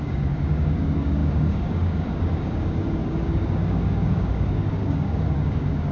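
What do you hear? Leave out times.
Inside a 2019 Nova Bus LFS city bus.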